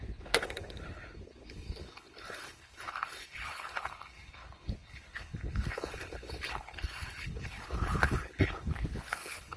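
Wind buffeting the microphone in uneven gusts, strongest about halfway through and again near the end, with a few faint higher sounds over it.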